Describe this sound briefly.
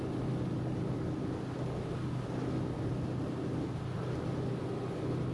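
A small motorboat's engine runs steadily while the boat cruises slowly, giving a constant low hum.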